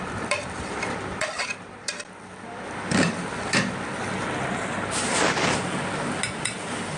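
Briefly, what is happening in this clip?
Metal spoon scraping and tapping against a ceramic plate and a glass mixing bowl as chopped green chillies and coriander are scraped in: a string of light clinks and taps.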